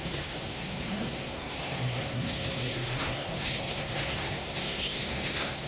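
Water running from a wall tap onto cupped hands and splashing as hands and face are rinsed at a tiled washing basin, with louder splashing from about two and a half seconds in.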